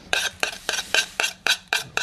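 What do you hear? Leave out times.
A spoon stirring and scraping in a small stainless-steel saucepan of thick, sticky starch bioplastic mixture. Quick, irregular clinks and scrapes of metal on metal run throughout.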